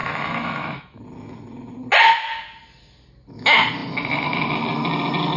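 A dog growling at its own reflection in a mirror, a threat growl, broken by two sharp barks about one and a half and three and a half seconds in, then growling steadily.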